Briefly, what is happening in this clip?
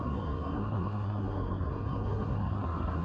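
ATV engine running steadily at a cruising pace as the quad rides over snow-covered river ice, its pitch shifting only slightly.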